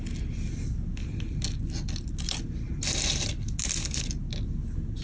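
Loose costume-jewelry earrings of metal, shell and leather clicking and rustling against each other as a hand rummages through the pile, in scattered short rattles with the sharpest click about three and a half seconds in.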